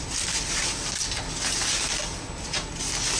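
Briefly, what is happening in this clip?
Ribbon rustling and crinkling as hands fold and pinch it into bow loops, in many short, irregular rustles.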